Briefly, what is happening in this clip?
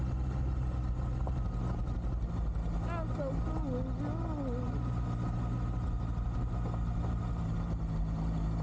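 Honda CBR650R inline-four motorcycle engine running at low, steady revs while riding slowly.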